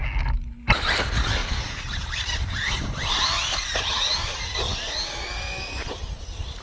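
Team Corally Kronos RC truggy's brushless electric motor whining, rising and falling in pitch again and again as it accelerates and lets off, heard from a distance over low wind rumble on the microphone. There is an abrupt break about half a second in, and the whine fades somewhat near the end.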